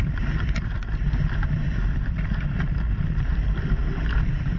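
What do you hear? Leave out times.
Mountain bike ridden over a dirt trail, heard through a bike-mounted action camera: a steady low wind rumble on the microphone with tyre noise and frequent small clicks and rattles from the bike over bumps.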